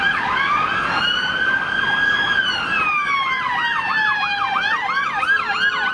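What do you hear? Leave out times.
Police van sirens.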